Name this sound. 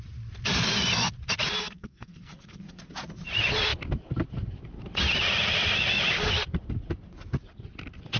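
cordless drill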